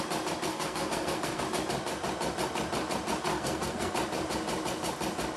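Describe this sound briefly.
CNY E960 computerized embroidery machine stitching steadily, its needle running at a fast even rhythm over a steady motor hum as it embroiders lettering.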